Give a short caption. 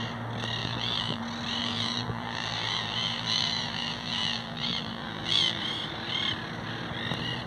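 A flock of monk parakeets (caturritas) chattering in the eucalyptus trees: a steady stream of short, harsh, repeated squawks.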